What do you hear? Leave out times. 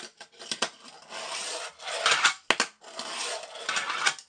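Tech Deck fingerboard clattering and rolling on a hard tabletop.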